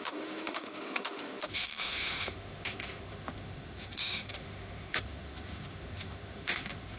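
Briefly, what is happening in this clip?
Acrylic sheets being worked by hand: scattered sharp taps and clicks, with stretches of hissing scraping and sliding as a tool and sheets rub over the plastic.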